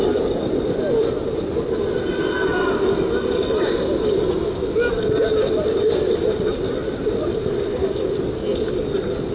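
Outdoor ambience with faint distant voices of footballers calling out over a steady background hum, with a few light knocks.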